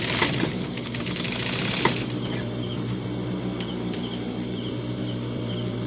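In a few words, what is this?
sewing machine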